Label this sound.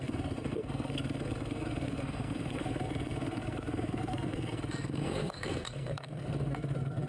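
dirt bike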